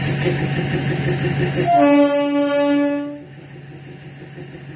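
Diesel-electric multiple unit's horn sounding one steady blast of about a second and a half, about two seconds in, over the steady drone of the train's diesel engine, which is quieter after the horn. The horn warns off a wild elephant standing on the track ahead.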